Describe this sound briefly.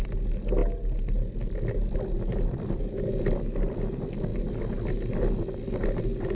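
Mountain bike riding a dirt singletrack: a steady rumble of tyres on dirt, with frequent rattles and knocks over bumps.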